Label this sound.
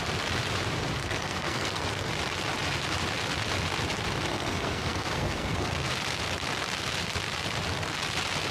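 wind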